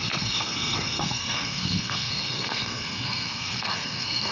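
Crickets and other night insects chirping steadily in a fast, even pulse, with the soft, irregular footsteps of someone walking along a path.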